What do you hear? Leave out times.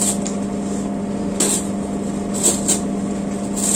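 Small kitchen knife peeling the skin off a fruit in short, irregular scraping strokes, with a steady low hum underneath.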